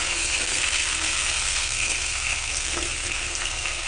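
Chicken skin and sliced onions frying in hot mustard oil in a karai, sizzling steadily while being stirred with a wooden spatula.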